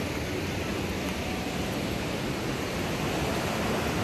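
Mountain stream cascading over boulders: a steady rush of white water, growing a little louder near the end.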